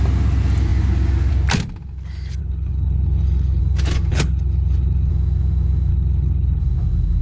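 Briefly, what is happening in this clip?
1986 Cadillac Fleetwood Brougham V8 running just after a quick start, heard from inside the cabin as a steady low hum.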